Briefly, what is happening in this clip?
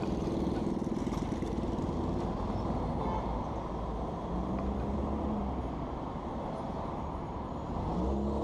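City street traffic.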